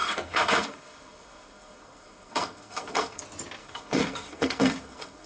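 Needle-nose pliers gripping and pulling the wire connectors off a refrigerator defrost heater's terminals: a scatter of short, sharp clicks and knocks of metal on metal and plastic, spread unevenly.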